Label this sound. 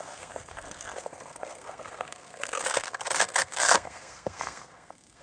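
tent fabric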